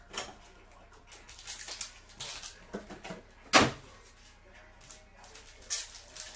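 Trading-card packaging being handled: a cardboard box and a foil-wrapped pack rustling and crinkling, with one loud thump about three and a half seconds in and a burst of foil crackling near the end.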